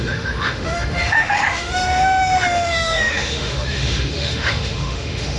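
A bird gives one long call of about two seconds that rises and then falls gently in pitch, with a few short sharp bird calls around it over a steady low background rumble.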